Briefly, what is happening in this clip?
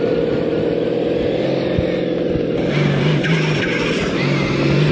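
RC scale crawler's electric motor and geartrain whining as it drives, the pitch rising and falling with the throttle.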